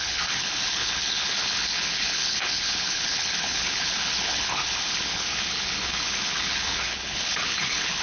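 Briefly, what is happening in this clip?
Food sizzling steadily on a hot iron teppan griddle, with metal spatulas scraping and tapping on the plate.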